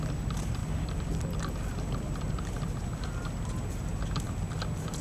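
Outdoor street ambience: a steady low rumble of wind buffeting the microphone, with irregular light clicks and faint short chirps over it.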